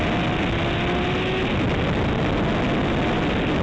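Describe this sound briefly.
Honda CBR600's inline-four engine under way.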